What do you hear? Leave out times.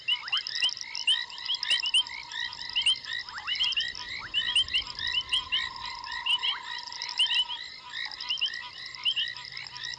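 Frog chorus at night.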